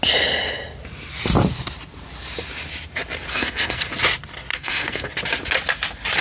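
Paper handling: the pages of a book being flipped and riffled, giving papery rustles and a dense run of crackles, with a dull thump about one and a half seconds in.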